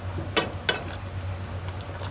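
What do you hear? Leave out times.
Miso soup simmering and bubbling in a metal pot over a steady low burner hum, with scattered sharp clicks and knocks.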